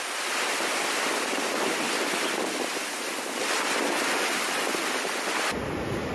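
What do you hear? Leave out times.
Ocean surf washing up on a sand beach, a steady hiss that swells as waves break.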